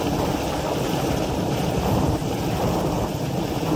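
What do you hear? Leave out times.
Helicopter hovering overhead on a long line: steady, loud rotor and engine noise.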